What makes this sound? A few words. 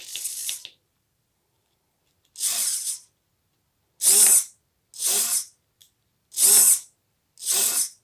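RC servo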